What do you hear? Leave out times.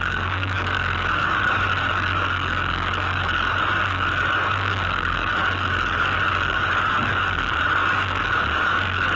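Off-road 4x4's engine running at low revs for the whole stretch.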